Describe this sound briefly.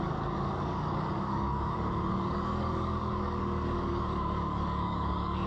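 Hire go-kart's small engine running hard on track, its pitch rising and falling continuously as it accelerates out of and lifts for corners, with brief high tyre squeals a few times on the slippery floor.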